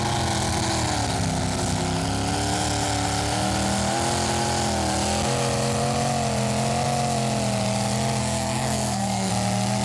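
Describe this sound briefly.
Mud bog pickup truck's engine running steadily.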